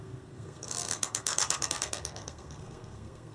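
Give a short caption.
Calligraphy pen scratching on paper.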